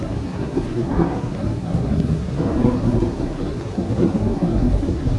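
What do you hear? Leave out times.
Thunderstorm: deep rolling thunder over steady rain.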